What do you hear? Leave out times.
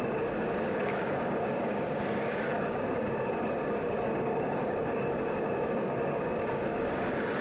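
Steady rolling rumble of a long freight train of hopper cars on the track alongside, mixed with wind and road noise from the moving bicycle.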